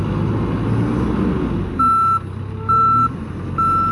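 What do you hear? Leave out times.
A John Deere 310K backhoe loader's diesel engine running, its revs swelling and dropping as the machine works.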